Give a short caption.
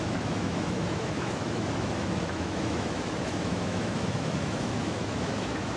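The Hammersbach torrent rushing loud and steady through a narrow rock gorge, heard from inside a rock tunnel.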